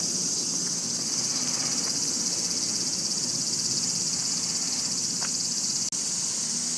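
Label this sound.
cicada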